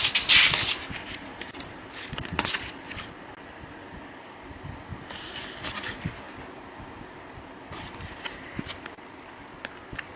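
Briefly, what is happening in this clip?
Paper pages of a passport booklet and a pedigree certificate being handled and turned.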